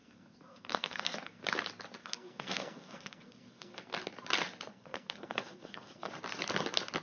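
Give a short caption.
Packaging crinkling and rustling as it is handled and pulled apart, in irregular bursts.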